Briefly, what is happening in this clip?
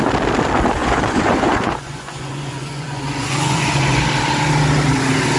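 Fishing boat's engine running steadily at speed with water and wind rushing past.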